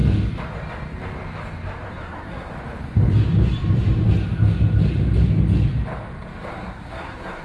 Luzhou, New Taipei City - walking in the Street
Traditional temple Festival, Traffic Noise, Binaural recordings, Sony PCM D50 + Soundman OKM II
New Taipei City, Taiwan, 22 October 2013, 17:33